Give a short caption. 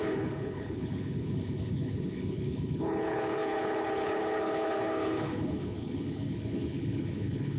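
Norfolk Southern diesel locomotive sounding its air horn in the grade-crossing pattern of long, long, short, long, the signal for an approaching road crossing. Between the blasts the locomotive's engine and the train run with a steady rumble that grows louder as it draws near.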